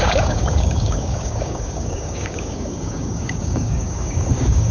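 Kayak paddle dipping and pulling through calm water, with short splashes and drips, the strongest right at the start, over a steady low rumble.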